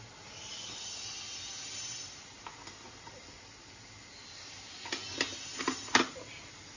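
A soft hiss lasting about two seconds, then four sharp clinks of steel kitchen utensils and pots in quick succession near the end.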